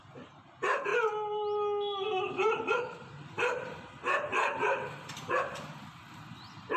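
A dog howls once in a long, slightly falling cry about half a second in, then barks repeatedly, about eight short sharp barks spread over the following seconds.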